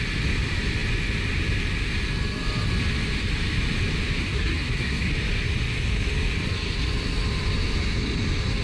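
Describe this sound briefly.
Wind rushing and buffeting over a GoPro's microphone during a high-speed zip wire descent, together with the steady whine of the zip trolley's pulleys running along the steel cable.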